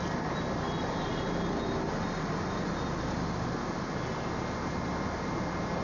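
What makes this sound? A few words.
background noise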